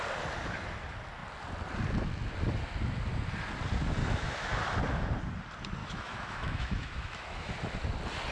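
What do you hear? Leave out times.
Heavy wind noise buffeting the microphone.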